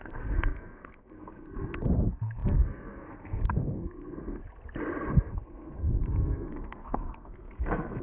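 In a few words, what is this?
underwater water noise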